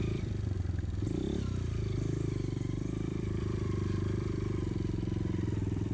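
Dirt bike engine running under way on a trail, easing off briefly and revving back up about one and a half seconds in, then pulling steadily.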